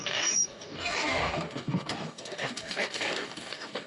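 Dogs whining and yelping excitedly as they run, mixed with many short clicks and scuffs.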